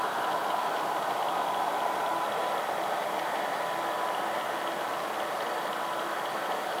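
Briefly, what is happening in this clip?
Model train running on layout track, heard from a camera riding on the train: a steady rolling noise of small wheels on rail joined by motor hum.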